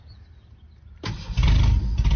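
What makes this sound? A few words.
car engine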